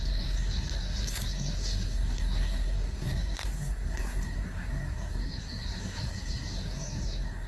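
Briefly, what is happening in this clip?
A handful of sharp clicks and knocks.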